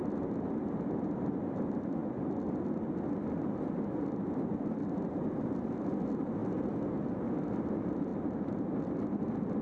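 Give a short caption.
Cabin noise of an Airbus A320-232 on its takeoff roll, heard from a window seat beside the wing.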